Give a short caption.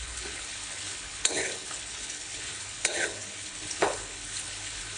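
Potato strips and onions sizzling in oil in a metal wok.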